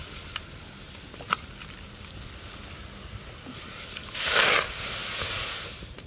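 A raw fish head dropped into a wok of steaming hot water: one loud splash about four and a half seconds in, trailing off in a second or so of sloshing. Before it, a low steady hiss with scattered faint ticks.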